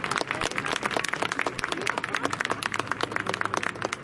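Crowd applauding, many hands clapping at once, thinning to a few scattered claps near the end.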